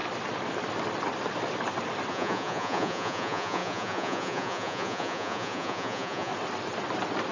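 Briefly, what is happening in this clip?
Steady rain falling, a dense, even patter of countless drops.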